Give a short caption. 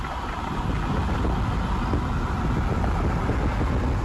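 Road, tyre and engine noise heard from inside a moving vehicle: a loud, steady low rumble.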